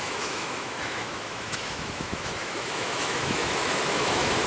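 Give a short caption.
Surf washing over a rocky shore, mixed with wind buffeting the microphone.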